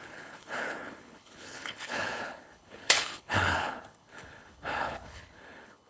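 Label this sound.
shovel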